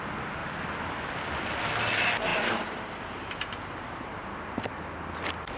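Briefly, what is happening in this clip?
Nirve Switchblade electric cruiser bike riding past close by on asphalt.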